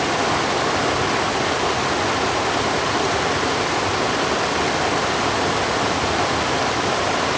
五峰旗瀑布, 礁溪鄉大忠村, Yilan County - Waterfalls and rivers
Waterfalls and rivers
Zoom H2n MS+ XY
Yilan County, Taiwan